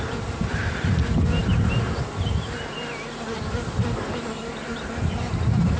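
A steady faint buzzing hum with irregular low rumbling underneath, and a few faint high chirps about one and a half to two and a half seconds in.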